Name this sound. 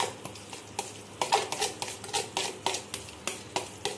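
spatula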